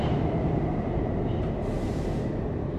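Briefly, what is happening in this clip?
Stockholm Metro C14 subway car heard from inside, running on the rails and slowing as it pulls into a station. The running rumble eases and a faint whine drops in pitch.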